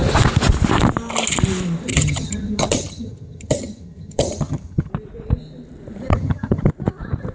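A voice without clear words in the first few seconds, then a run of sharp, separate clicks and knocks from toys and the phone being handled.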